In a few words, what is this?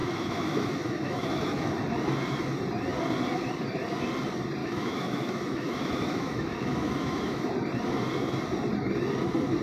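electric drill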